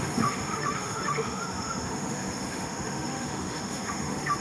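Rainforest ambience: a steady high-pitched insect drone, with repeated short falling bird chirps, several a second, thickest at the start and again near the end.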